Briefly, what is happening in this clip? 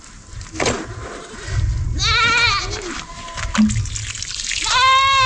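Livestock bleating.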